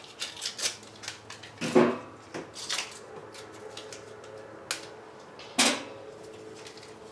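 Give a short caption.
Cookware clatter: a frying pan on a small metal stick-stove grill being handled.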